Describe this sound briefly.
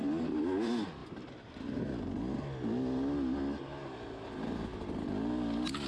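Beta 250 two-stroke enduro motorcycle engine under way, its pitch rising and falling over and over as the throttle is opened and closed.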